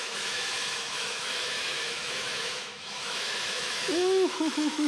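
Electric RC drift car on an MST chassis driving on a tiled floor: a whirring hiss from its motor and sliding tyres, swelling and easing with the throttle and dipping briefly about three seconds in. From about four seconds in, a man's voice joins with a drawn-out, wavering "ouh".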